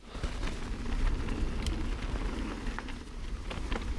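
Mountain bike rolling quickly down a dry dirt singletrack: tyres rumbling on the dirt, with wind buffeting the helmet-mounted camera microphone. It builds within the first second and then stays loud and steady, with a few small clicks.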